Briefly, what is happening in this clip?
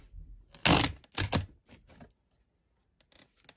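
Perforated tear strip of a cardboard shipping box being ripped open.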